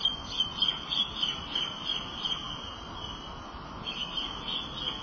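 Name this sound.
animal call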